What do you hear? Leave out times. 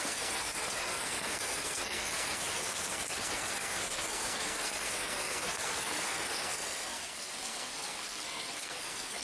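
Heavy rain falling steadily on broad-leaved tropical plants and trees, an even hiss of drops on the leaves.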